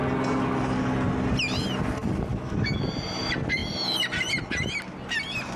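Ring-billed gulls calling: many short, high, yelping calls from about one and a half seconds in, some in quick runs.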